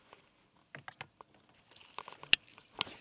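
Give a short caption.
Fishing rod and reel being handled.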